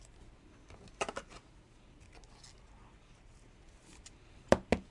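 Trading cards being handled on a table: light rustling and scattered clicks, then three sharp taps in quick succession near the end.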